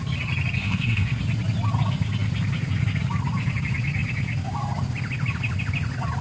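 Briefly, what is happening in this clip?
Birds calling in the background.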